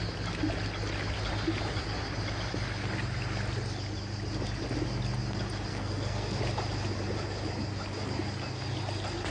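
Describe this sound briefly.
Water splashing and lapping over a steady low hum, with a thin, steady high-pitched drone above.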